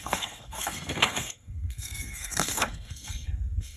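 Sheets of printer paper rustling and sliding as a printed page is flipped aside to bring up the next one, in several short bursts of crinkling noise.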